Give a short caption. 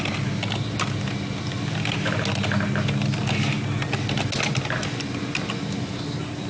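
Computer keyboard being typed on in irregular bursts of key clicks.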